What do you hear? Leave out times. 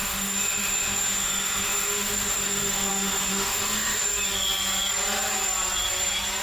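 Micro quadcopter's brushless motors and carbon fiber props buzzing in flight, the pitch wavering up and down with constant throttle corrections.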